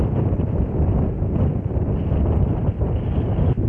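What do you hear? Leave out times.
Wind buffeting a camcorder microphone outdoors, a gusty rumbling.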